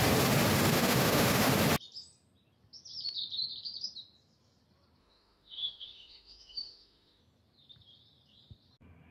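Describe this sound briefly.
Waterfall water falling and splashing into a pool, a steady rushing noise that changes level at each cut.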